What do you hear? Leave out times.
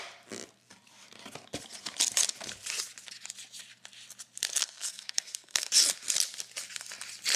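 Trading card pack wrapper being torn open and crinkled in the hands: an irregular crackling rustle with many sharp little crackles.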